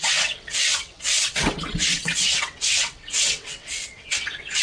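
A small brush scrubbing a wet refractory brick, washing off the dust left by cutting it with an angle grinder: a rapid run of short, hissing scrub strokes, about two a second.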